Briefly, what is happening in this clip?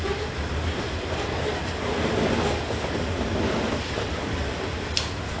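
Distant diesel locomotives hauling a heavily loaded coal train uphill.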